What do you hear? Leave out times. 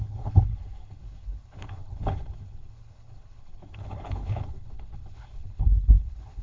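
Double-bladed paddle working a sit-on-top kayak through calm sea: water splashing and dripping off the blades with each stroke over the hull. It is preceded by a stretch of loud, irregular knocks and thumps on the kayak.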